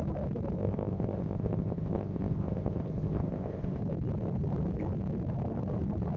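Steady, loud low rumble with no clear tone and no bird calls standing out.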